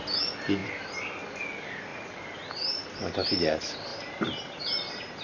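Small birds chirping and twittering, faint: many short high notes that glide up and down, repeated throughout.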